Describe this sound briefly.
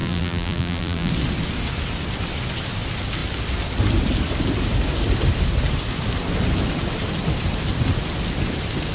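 Steady rain with rolling thunder.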